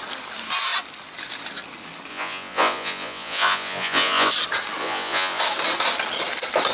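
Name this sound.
fatwood scraping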